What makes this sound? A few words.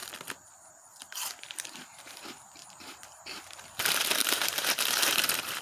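chip bag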